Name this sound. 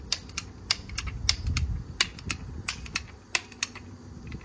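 swaging tool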